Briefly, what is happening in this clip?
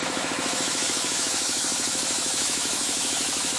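Single-cylinder diesel engine running steadily, driving a circular sawmill blade; the hiss of the blade cutting medang timber comes in three long stretches as boards are pushed through.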